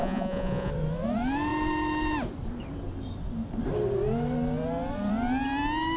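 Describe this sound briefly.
FPV racing quadcopter's four T-Motor LF40 2305 2450kv brushless motors spinning HQProp Ethix S3 propellers.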